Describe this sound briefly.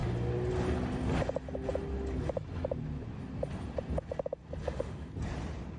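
Alexander Dennis Enviro200 single-decker bus under way, heard from inside the cabin.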